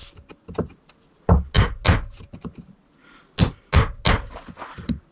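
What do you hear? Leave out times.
Chisel being struck to chop a groove into a wooden board, in quick runs of three to five sharp blows with short pauses between runs.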